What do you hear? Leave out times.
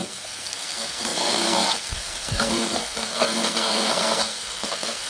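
A small chainsaw cutting through sang mon bamboo culms near the ground, running in on-and-off bursts with short pauses between cuts.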